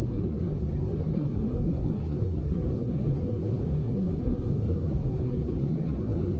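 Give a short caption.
Steady cabin noise of a jet airliner on descent: engine and airflow rumble heard from inside the cabin, with a faint steady hum running through it.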